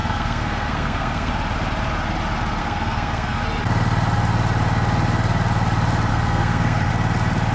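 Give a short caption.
A steady engine hum, like a small motor idling, over the general din of a busy outdoor market.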